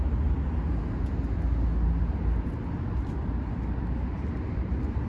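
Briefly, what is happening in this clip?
City street traffic noise.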